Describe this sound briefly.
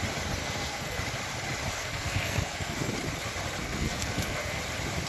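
Heavy rain falling steadily, with the small engines of auto-rickshaws running as they pass through flood water.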